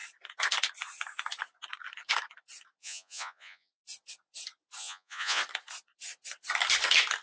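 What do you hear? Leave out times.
Aerosol spray paint can spraying in a series of bursts.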